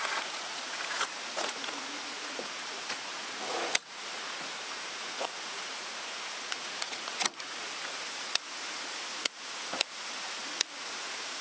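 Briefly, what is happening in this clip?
Steady rushing water noise.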